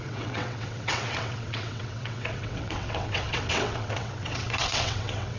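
Hands handling a stack of corrugated cardboard strips and packing tape: scattered short rustles and scrapes, with a longer one about four and a half seconds in, over a steady low hum.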